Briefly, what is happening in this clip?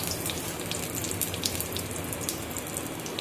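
A tadka of whole spices (cumin, mustard seeds, bay leaf, green chilli and crushed ginger) sizzling in hot mustard oil in an aluminium kadhai: a steady hiss with frequent small pops and crackles.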